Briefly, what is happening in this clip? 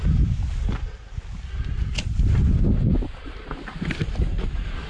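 Boots and hands scrambling over rough rock, with irregular scuffs, scrapes and small clicks of footfalls.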